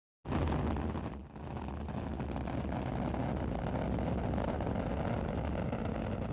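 Rocket engine firing: after silence, a loud rumbling noise starts suddenly about half a second in, dips briefly, then runs on steady and loud.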